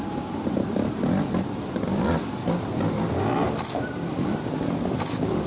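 Trials motorcycle engine running at low revs with short throttle blips as the bike climbs through a rocky section. A thin, high, wavering tone sounds over it near the end.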